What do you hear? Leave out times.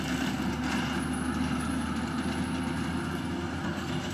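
Bobcat T870 compact track loader's diesel engine running hard while its 50-inch two-speed Bobcat forestry mulcher drum spins, its knives grinding through brush and small pines: a dense, steady, loud mechanical din with scattered sharp hits from wood striking the cutter.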